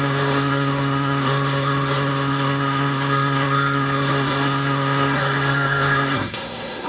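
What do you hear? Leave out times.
Air spray gun hissing in short bursts that start and stop many times as paint is sprayed.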